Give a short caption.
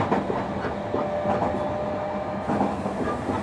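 JR Kyushu 305 series electric train running, heard from inside a motor car: steady tones from its Hitachi VVVF inverter and permanent-magnet synchronous motors, over running noise and irregular clicks of the wheels on the rails.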